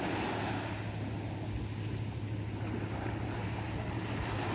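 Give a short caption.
Small ocean waves breaking and washing up a sandy beach.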